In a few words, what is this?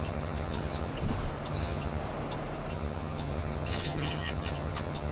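ticking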